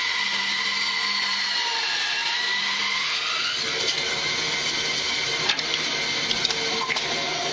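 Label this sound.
bandsaw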